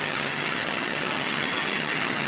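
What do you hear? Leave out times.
Freight train of four-axle covered hopper wagons rolling steadily past: a continuous wheel-on-rail rumble with scattered clicks as the wheels run over rail joints, and a faint high wheel squeal.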